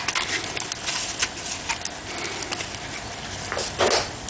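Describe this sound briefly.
Scattered light clicks, taps and rustles of small parts being handled on the motorcycle.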